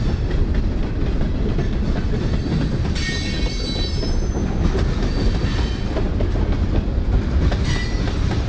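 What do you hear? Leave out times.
Freight train's boxcars and tank cars rolling past, a steady deep rumble with the clickety-clack of wheels over rail joints.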